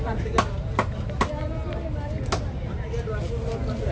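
Cleaver chopping through fresh tuna flesh onto a thick wooden chopping block: four sharp chops, three about half a second apart, then one more about a second later.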